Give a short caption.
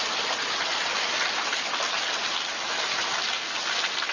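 Steady rainfall: a dense, even hiss of drops pattering down without letup.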